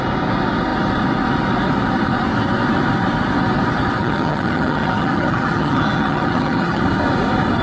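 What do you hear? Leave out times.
Steady rushing noise of a street-side frying stall, with no clear single event.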